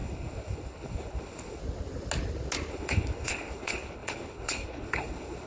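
Wooden baton knocking on the spine of a BPS B1 knife to split a beech log: eight sharp, evenly spaced knocks about two and a half a second, starting about one and a half seconds in.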